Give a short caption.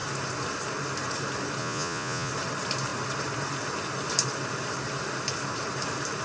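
Rain-and-crackling-wood-fire ambience: a steady hiss of rain with scattered sharp crackles throughout.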